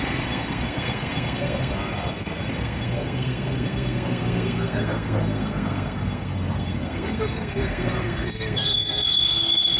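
Road traffic in a jam: a steady low hum of idling and slow-moving car and minibus engines, with voices in the background. A high steady beep starts near the end.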